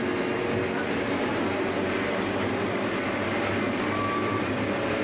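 Electric rack railway car of the Montreux–Glion–Rochers-de-Naye line running along the track, heard from inside the cab: a steady rumbling run with a constant motor hum, and a brief higher tone about four seconds in.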